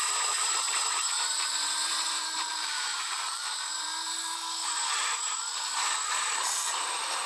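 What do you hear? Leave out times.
Dremel rotary tool with a wire brush running at high speed against the cast-iron head of an 1895 Singer 15-11 sewing machine, scrubbing leftover paint and stripper residue from its holes and edges. A steady high whine with a gritty scraping hiss.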